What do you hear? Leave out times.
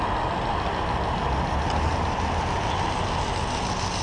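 Steady wind noise with a low rumble on the microphone outdoors.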